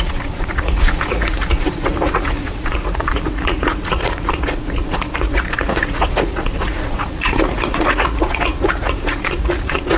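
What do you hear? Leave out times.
Close-miked biting and chewing of braised ox foot in spicy sauce: a steady run of small clicks and smacks.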